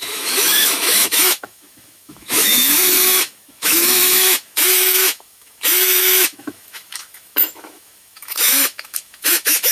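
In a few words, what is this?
drill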